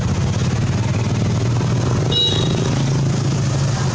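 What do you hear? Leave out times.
Steady low hum of motor-vehicle engines running.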